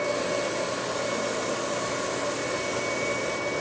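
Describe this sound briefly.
Carpet-extraction machine running under vacuum as the cleaning wand is worked across the carpet: a steady suction rush with a constant high whine.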